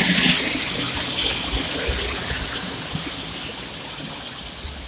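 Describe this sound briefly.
PKP Intercity EP09 electric locomotive running past at close range: a steady rush of blower hiss over a low rumble of wheels on rail.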